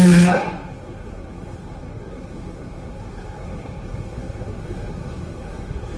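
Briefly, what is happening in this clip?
Electric sanding tool running with a hissing, wavering motor tone.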